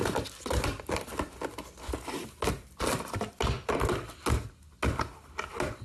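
Shrink-wrapped cardboard mini boxes of trading cards being set down and stacked on a table: a run of irregular light thunks and taps, about a dozen, as box knocks on table and on box.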